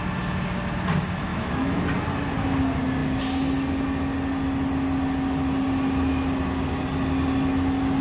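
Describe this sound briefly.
Utility crane truck engines running steadily.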